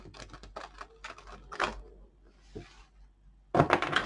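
A deck of tarot cards being shuffled by hand: a quick run of light card clicks and flicks, with a louder flurry about four seconds in.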